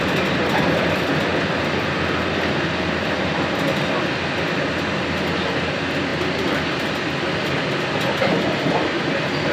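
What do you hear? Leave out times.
Walt Disney World monorail running along its beam, heard from inside the car.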